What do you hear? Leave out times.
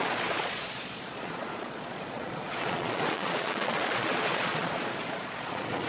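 Sea waves breaking against and washing over rocks.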